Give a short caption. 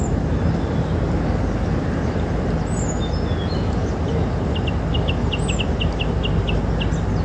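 Birds calling over a steady low rumble.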